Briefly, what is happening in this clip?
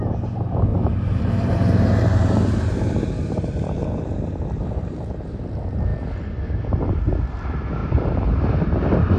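Airbus A320neo jet airliner with CFM LEAP-1A turbofan engines landing and rolling out along the runway.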